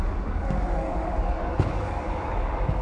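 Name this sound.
rumble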